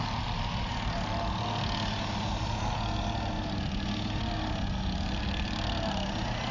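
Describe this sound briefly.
M109 155 mm self-propelled howitzer on the move, its Detroit Diesel 8V71T V8 running steadily under the clatter of its tracks.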